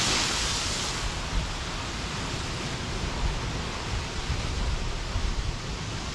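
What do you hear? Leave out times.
Sea waves surging into a narrow limestone inlet.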